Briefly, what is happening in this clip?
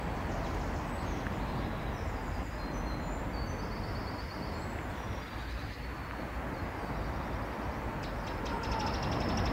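Outdoor garden ambience: small birds chirping now and then over a steady low rumble.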